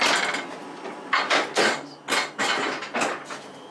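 Irregular knocks and clatters, about six in four seconds, from footsteps and fittings being bumped as people walk through the ship's corridors below deck.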